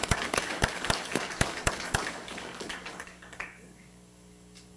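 Audience applause with several sharp, close hand claps standing out, dying away about three and a half seconds in. A low steady mains hum remains underneath.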